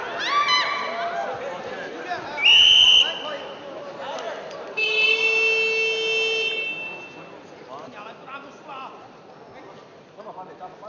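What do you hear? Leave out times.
Crowd voices and shouts in a wrestling arena.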